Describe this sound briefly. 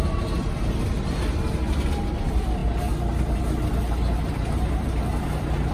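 Inside a MAN NG363 Lion's City articulated bus under way: the diesel engine and Voith automatic gearbox make a steady drone.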